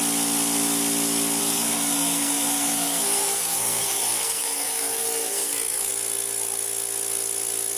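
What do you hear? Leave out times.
Vacuum motor running steadily with a high whine, sucking through an upholstery nozzle drawn over fabric sofa cushions.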